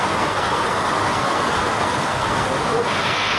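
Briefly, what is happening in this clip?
Heavy rain falling steadily on metal-sheet roofs and parked cars, an even, loud hiss.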